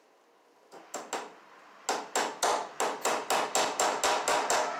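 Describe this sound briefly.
Hammer driving cable staples into a wooden pole-barn post.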